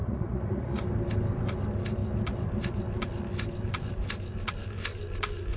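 Steady car engine hum heard inside the cabin. About half a second in, the turn-signal indicator starts ticking evenly, a little under three clicks a second.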